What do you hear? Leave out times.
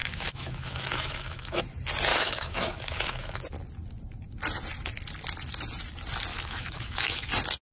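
Floam, slime packed with small foam beads, squeezed and pulled apart by hand: a dense crunching and crackling full of sharp little pops.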